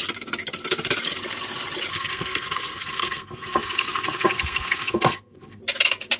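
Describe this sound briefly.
Wire whisk beating eggs into yogurt in a wooden bowl: fast, rhythmic scraping and tapping against the bowl, with a few brief pauses.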